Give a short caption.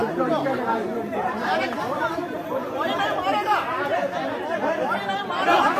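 A crowd of onlookers talking and calling out over one another in a continuous hubbub of voices.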